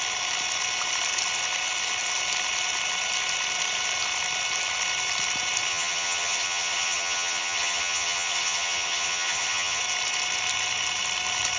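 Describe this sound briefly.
Ryobi cordless impact driver running unloaded with a steady whine of its motor and gearing, under a constant hiss of spraying water. It keeps running while its battery's bare circuit board is being drenched.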